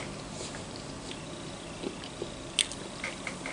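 A man chewing a ham and egg sandwich, faint, with scattered small mouth clicks and one sharper click about two and a half seconds in.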